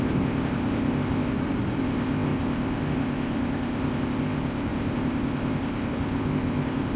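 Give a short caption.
Deutz-Fahr combine harvester running steadily with its unloading auger turning, pouring grain into a trailer: a constant loud engine and machinery drone with a strong low hum.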